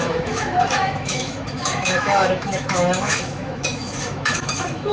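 A serving spoon scraping and clinking against a steel cooking pot as curry is spooned out into a serving dish, in a run of short, irregular knocks and scrapes.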